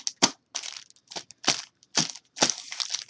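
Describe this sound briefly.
Sharp clicks and snaps of trading cards being handled.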